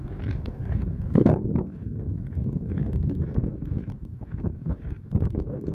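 Wind buffeting the microphone with a steady low rumble, rising in a stronger gust about a second in, over scattered footsteps on a frosty gravel path.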